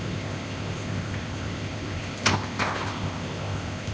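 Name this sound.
catcher's mitt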